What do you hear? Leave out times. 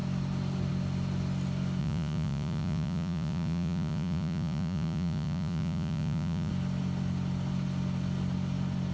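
Small engine of a motorized canoe running steadily under way, a loud low hum that holds one pitch with no change in throttle.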